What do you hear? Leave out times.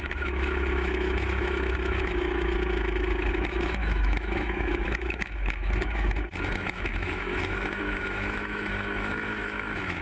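Small Honda 50cc four-stroke dirt bike engine running under load on a trail ride, its revs rising and falling.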